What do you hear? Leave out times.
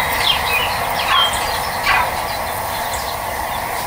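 Schnauzer puppy whining.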